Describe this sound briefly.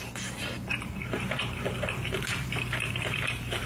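Close-miked mukbang eating sounds: biting and chewing saucy seafood-boil crab and lobster, with wet smacking and many small clicks.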